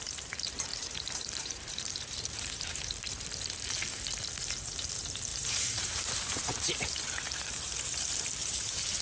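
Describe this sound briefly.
Ground-meat hamburger patty frying in a black frying pan over a wood fire: a steady sizzle with fine crackling and spitting.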